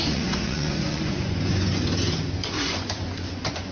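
Handling noise from a CRT television's circuit board and its cable being moved about: one sharp click about a third of half a second in, then a few faint clicks, over a steady low hum.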